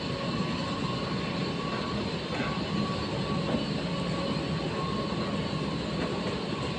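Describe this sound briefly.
A metro-station escalator running, a steady mechanical drone with a faint constant whine.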